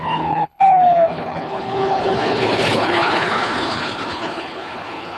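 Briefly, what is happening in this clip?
Emergency vehicle siren wailing down and up over the steady drone of a heavy engine.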